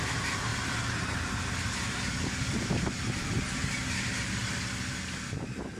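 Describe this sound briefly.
Engine of a small tourist road train running steadily, heard from the open carriage behind it, with rattle and a few knocks from the ride.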